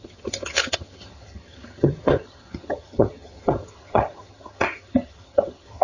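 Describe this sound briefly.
Small wooden box trays knocking against each other and being set down on a wooden workbench.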